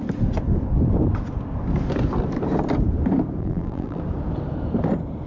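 Strong wind buffeting the microphone, a steady low rumble, with scattered clicks and knocks of handling.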